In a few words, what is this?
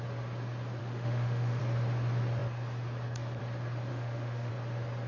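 ventilation hum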